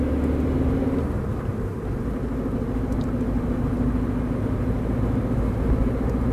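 Cabin noise of a moving car with the windows up: steady low road rumble and engine drone. The engine note changes slightly about a second in.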